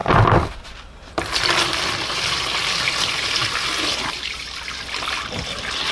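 Liquid poured in a thick stream into a plastic tub, splashing and foaming as it fills a parts-soaking bath. The pour starts about one and a half seconds in and eases off after about four seconds. A short knock comes just before it.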